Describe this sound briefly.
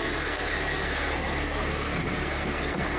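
2010 Suzuki Grand Vitara's 2.4-litre four-cylinder engine idling steadily.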